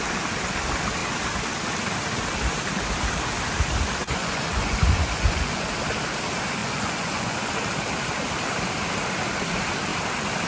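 Small mountain stream trickling and splashing over rocks: a steady rushing hiss. A few low rumbles on the microphone come about four and a half seconds in.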